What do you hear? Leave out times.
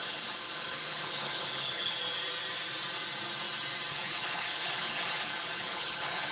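Steady machine noise like a power tool running, an even drone with many fixed tones that holds at one level throughout.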